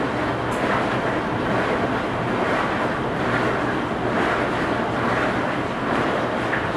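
Steady background hiss with a faint low hum: room tone, with no distinct events.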